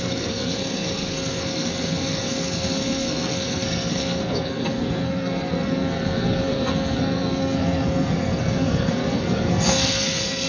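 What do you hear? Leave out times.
Franklin CNC drill line running.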